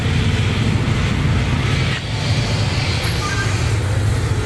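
Steady low mechanical rumble with a broad hiss over it, dipping briefly about two seconds in.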